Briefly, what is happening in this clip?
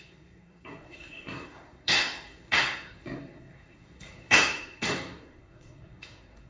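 Meat cleaver chopping beef on a wooden chopping block.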